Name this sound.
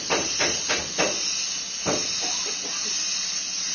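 spray gun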